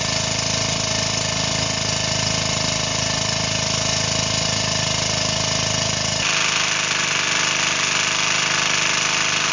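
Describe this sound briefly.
Small engine-driven water pump running steadily, with water gushing from its discharge hose.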